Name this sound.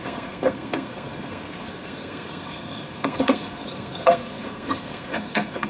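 downspout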